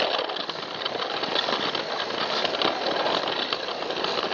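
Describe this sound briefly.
Battery-powered Plarail toy train running along plastic track, its small motor and gears whirring steadily, with an occasional click as it passes over the track joints.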